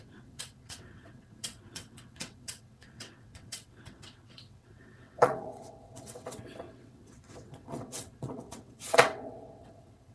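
Paintbrush worked across a gel printing plate, a run of light, irregular scratchy ticks. Then, twice, a louder rustle with a brief ring as a plastic stencil sheet is picked up and handled.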